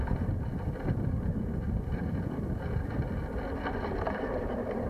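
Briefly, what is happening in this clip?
Riding noise from a handlebar-mounted camera on a moving bicycle: a steady rumble of wind and tyres on the road, with a few short knocks as the bike goes over bumps.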